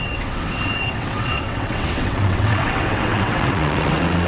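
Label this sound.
garbage truck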